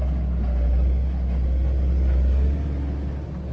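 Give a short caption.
Caterpillar 140M motor grader's diesel engine running steadily as the machine works the dirt road.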